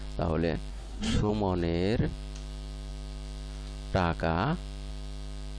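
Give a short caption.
Steady electrical mains hum, a low buzz with a ladder of evenly spaced overtones, running under a few short bursts of a man's voice.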